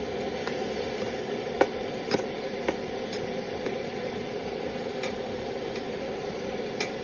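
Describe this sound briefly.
Ramyeon broth boiling hard in a thin aluminium pot: a steady bubbling hiss with a few light clicks.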